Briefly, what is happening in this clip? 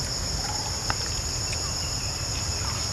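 Steady, high-pitched chorus of forest insects droning without a break, with a few faint short chirps scattered through it.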